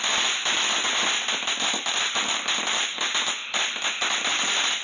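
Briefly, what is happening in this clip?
A ground fountain firework spraying sparks with a loud, dense crackle of rapid small pops.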